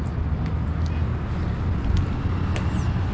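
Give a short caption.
Outdoor ambience: a steady low rumble with a few light clicks scattered through it.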